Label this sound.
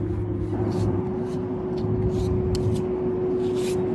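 grooming brush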